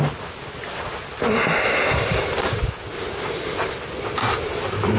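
Handling of a radio-control transmitter: a few sharp clicks and taps, the loudest about four seconds in, with a breathy rush of noise lasting over a second partway through.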